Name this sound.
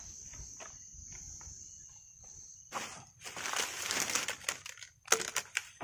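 plastic bag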